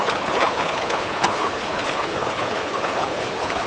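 Moving walkway running in an airport terminal: a steady hissing rumble with scattered light clicks.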